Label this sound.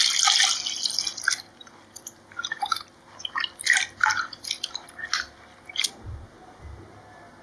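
water splashing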